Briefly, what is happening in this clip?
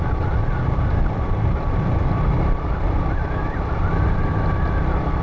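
Wind buffeting the microphone of a moving motorcycle, a loud, steady low rumble, with the motorcycle's engine whine wavering up and down in pitch above it.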